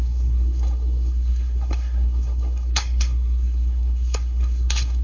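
Chopsticks stirring bibimbap in a metal bowl, with irregular sharp clinks and scrapes against the bowl, over a steady low hum.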